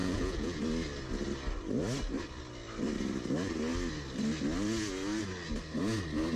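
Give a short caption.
Yamaha YZ250 two-stroke dirt bike engine revving up and down hard under constant throttle changes, heard close up from the bike itself.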